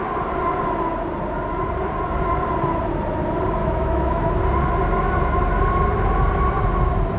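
Sustained eerie drone of several steady tones that waver slightly in pitch, over a low rumble that swells a little toward the end.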